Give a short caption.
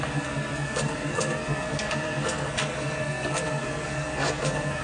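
Small metal lathe running with a steady motor and belt hum while a boring bar cuts the centre hole in a thin steel sheet-metal plate held in a four-jaw chuck.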